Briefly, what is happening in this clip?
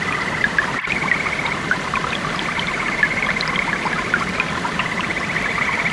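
A faint chorus of frogs and toads calling.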